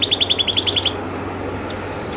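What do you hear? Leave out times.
Common tailorbird chirping.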